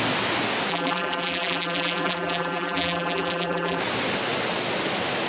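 Waterfall water rushing over rocks: a loud, steady hiss with no breaks.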